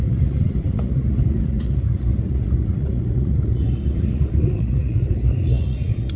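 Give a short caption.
A steady low rumble.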